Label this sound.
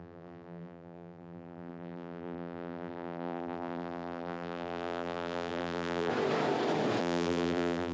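race car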